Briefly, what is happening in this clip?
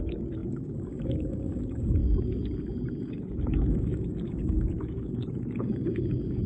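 Underwater ambience picked up by a camera in its housing: a low, steady water rumble with faint scattered crackling clicks, swelling in loudness a few times.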